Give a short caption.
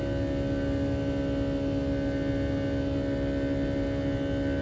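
Boeing 757-300 jet engines heard inside the passenger cabin during the climb after takeoff: a steady, loud drone with a low rumble and a few steady humming tones over it.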